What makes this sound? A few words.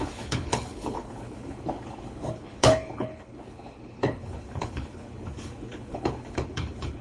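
frying pan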